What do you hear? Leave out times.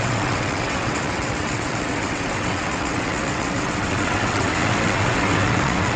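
Sandpaper rubbed back and forth by hand over a wet, painted steel motorcycle fuel tank, a steady scratchy hiss: wet-sanding the paint to take out scratches.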